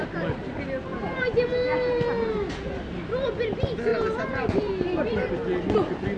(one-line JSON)
{"title": "Tineretului Park, București, Romania - Kids Playing Football in Tineretului Park", "date": "2016-10-02 12:20:00", "description": "Recording outside a small, concrete-floor football field with a SuperLux S502 ORTF Stereo Mic plugged into Zoom F8", "latitude": "44.40", "longitude": "26.11", "altitude": "84", "timezone": "Europe/Bucharest"}